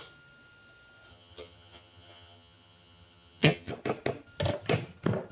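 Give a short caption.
Hard knocks and taps of kitchen containers and a utensil being handled on a wooden counter while chocolate sauce is moved from a blender cup into a small jar.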